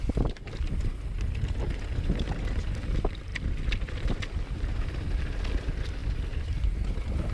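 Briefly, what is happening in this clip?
Downhill mountain bike riding fast over a dirt and gravel trail: steady wind buffeting the microphone with tyre rumble, and scattered clicks and rattles from the bike over the bumps.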